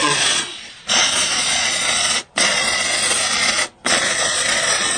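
MIG welder arc crackling as steel braces are stitch-welded to a steel sheet lid, in runs of just over a second each broken by short pauses between welds.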